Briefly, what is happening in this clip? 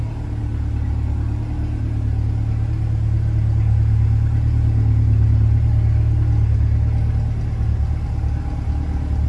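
A 2024 Chevrolet Corvette Stingray's 6.2-litre LT2 V8 idling with a steady, deep, low note. Its loudness rises and falls a little.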